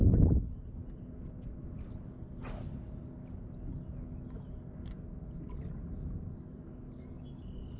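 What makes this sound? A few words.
wind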